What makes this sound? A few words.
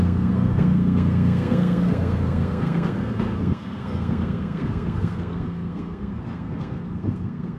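diesel train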